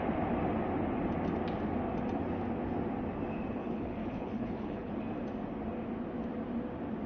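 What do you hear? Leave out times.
SRT high-speed train running through an underground station without stopping.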